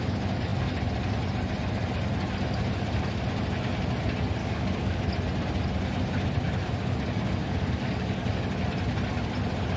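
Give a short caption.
Combine harvester running under load as it cuts triticale: a steady, unchanging engine and machinery drone heard from the operator's seat.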